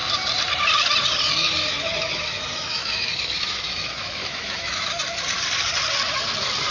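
Radio-controlled racing hydroplanes running flat out across the water: a wavering, high motor-and-propeller whine over a steady hiss of spray, a little louder about half a second in.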